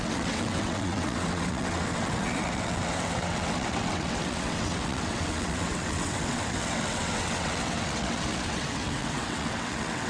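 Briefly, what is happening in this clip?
A slow, continuous procession of police cars passing close by: engines running and tyres hissing on wet pavement.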